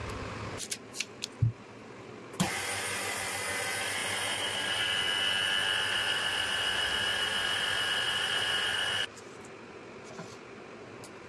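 Jeny-121 LCD/OCA bonding machine's vacuum pump running: a steady hiss with a high whine that starts abruptly after a few clicks about two seconds in and cuts off suddenly about nine seconds in.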